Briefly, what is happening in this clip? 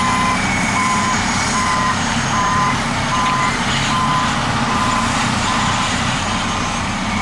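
Caterpillar 631E wheel tractor-scraper's diesel engine running steadily under load as the scraper cuts and loads soil.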